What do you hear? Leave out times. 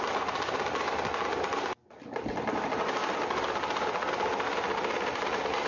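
Electric fans running at speed.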